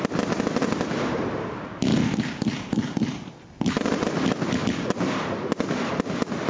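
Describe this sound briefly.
Fireworks finale barrage: a dense, continuous run of aerial shells and fountains firing and bursting.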